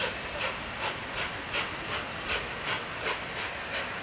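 LNER A4 Pacific Sir Nigel Gresley and its coaches running along the valley at a distance: a steady, even beat about two and a half times a second over a low rumble.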